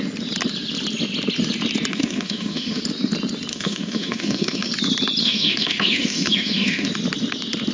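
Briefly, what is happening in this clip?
Wood campfire crackling with many small sharp pops, with birds singing in the background.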